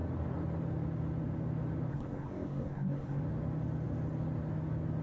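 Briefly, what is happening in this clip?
Turbocharged Rotax 915iS engine and propeller of a VL3 Evolution ultralight droning steadily in flight, heard inside the cockpit as an even, smooth low hum.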